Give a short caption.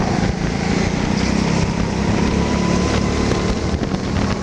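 Onboard sound of an indoor racing kart at speed: its motor's pitch climbs steadily along the straights and drops back for the corners, several times over, with wind noise on the camera.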